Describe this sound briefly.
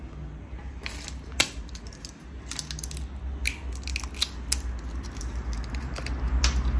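Brittle shells of ripe tamarind pods cracking and snapping as they are peeled off by hand.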